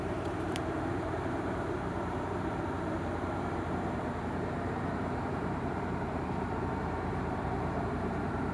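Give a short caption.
A 1990 Nissan 300ZX Twin Turbo's VG30DETT twin-turbo V6 idling steadily.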